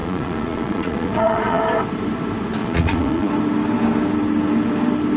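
Tower crane machinery running, heard from the operator's cab: a steady rushing noise. A click comes about two and a half seconds in, and after it a steady low hum sets in.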